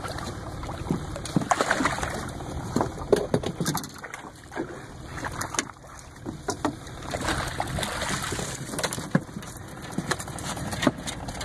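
Water sloshing and splashing beside a small fishing boat, with scattered knocks and handling clatter on the boat, as a hooked fish is played alongside and netted.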